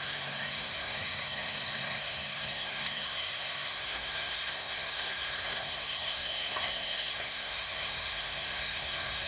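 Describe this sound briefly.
Kutan 1800 W electric diamond core drill running steadily under load as its core bit cuts into a wall, a continuous motor whine with a slightly wavering high tone.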